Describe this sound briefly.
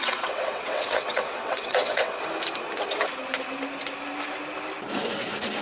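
Small paint roller rubbing over plywood in repeated strokes, among scattered clicks and knocks of handling the tray, roller and boards.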